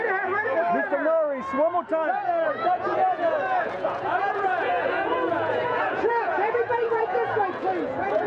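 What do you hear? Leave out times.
A crowd of many voices calling out and talking over one another, continuous and fairly loud, with no single voice standing clear.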